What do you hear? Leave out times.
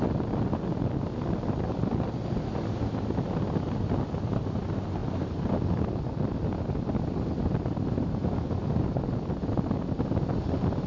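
Steady wind rush buffeting the camera microphone on a moving motorcycle, with the BMW K1300S's inline-four engine running underneath.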